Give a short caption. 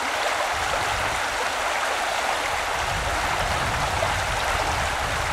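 Steady, even wash of moving water at the shore, with no bird calls standing out.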